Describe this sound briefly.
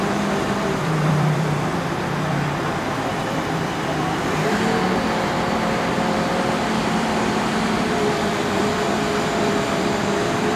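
Truck-mounted crane's engine running steadily as it holds a suspended boat.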